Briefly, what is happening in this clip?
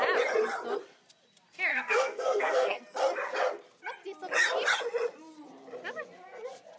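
Dogs barking over and over in short bursts, a few of the calls sliding up and down in pitch.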